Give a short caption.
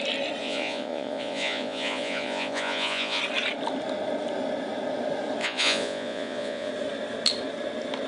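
Steady watery, bubbling liquid noise.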